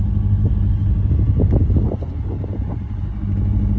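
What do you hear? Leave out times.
Hillman Imp race car's rear-mounted four-cylinder engine running at a steady idle through its side-exit exhaust.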